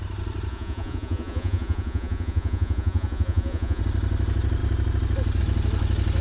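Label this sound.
motorcycle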